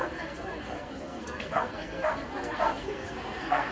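Indistinct chatter of several voices, with a few short, louder sounds in the second half.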